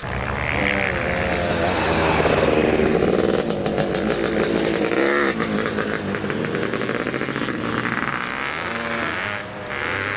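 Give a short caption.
700cc two-stroke Zabel-engined dirt bike running, first at a fast even idle with some revving.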